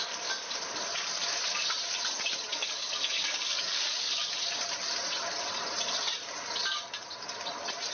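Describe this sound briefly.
Sliced ginger sizzling and crackling in hot oil in a wok, with a metal spatula scraping the pan now and then. A range hood fan runs steadily underneath.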